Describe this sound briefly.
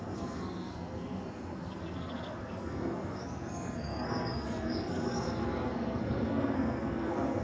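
Dawn chorus of many birds chirping and calling.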